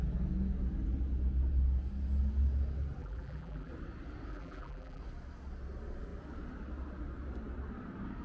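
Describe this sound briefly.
Road traffic on a wide city street.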